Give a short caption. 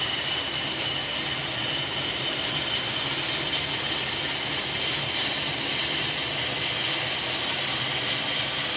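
Steady aircraft turbine noise on an airport apron: a high, even whine over a broad rumble that does not change.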